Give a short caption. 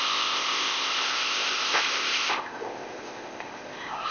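Box-mod e-cigarette with a tank atomizer being drawn on.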